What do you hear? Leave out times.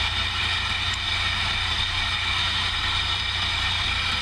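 Kubota tractor's diesel engine running steadily, with an even, unbroken drone.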